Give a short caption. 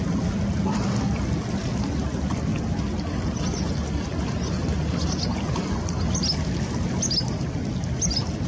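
River water washing steadily, with a low steady hum in the first part.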